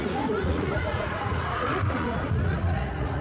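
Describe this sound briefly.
Indoor volleyball play echoing in a large gym: repeated thuds of the ball being hit and landing, sneakers squeaking on the hardwood floor, and players calling out and shouting.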